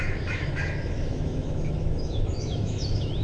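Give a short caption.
Turkey calling.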